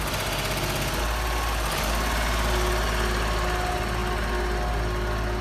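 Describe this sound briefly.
An engine idling steadily, with a low hum and several steady tones that barely change, and a few short bursts of hiss.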